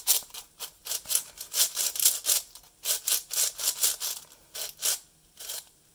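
YJ MGC 7x7 speed cube being turned by hand: quick scraping clicks of its plastic layers sliding and catching, several a second, with a few short pauses near the end.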